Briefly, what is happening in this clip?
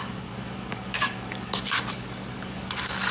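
A metal measuring spoon scraping and tapping in short strokes as baking powder is scooped and dropped onto the flour, over a steady low hum.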